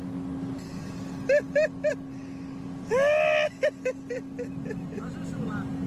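Steady drone of a private jet's cabin in flight, a low rumble with a constant hum running through it. Over it a voice makes a few short sounds, then one loud long drawn-out call a little past the middle, followed by a quick run of short sounds.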